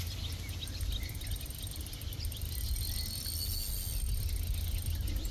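Outdoor pond-side ambience: wind buffeting the microphone in an uneven low rumble, over a steady high insect buzz and a few faint chirps. The rumble swells near the end.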